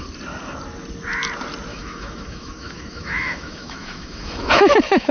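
A crow cawing at a distance, three short hoarse caws about two seconds apart, over a steady high insect hiss. About four and a half seconds in, loud voice-like sounds break in.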